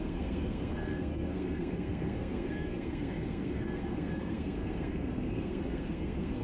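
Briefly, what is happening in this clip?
Steady low rumble of a boat's engine, with a faint high whine that comes and goes.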